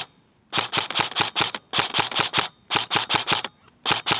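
Airsoft rifle firing on full auto in about four short bursts of rapid sharp cracks, with brief pauses between them.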